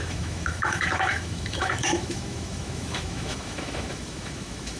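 A few faint drips and small watery clicks about a second and two seconds in, then quiet room tone.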